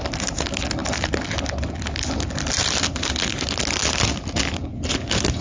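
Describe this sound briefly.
Bubble wrap and kraft packing paper crinkling and rustling as a package is unwrapped.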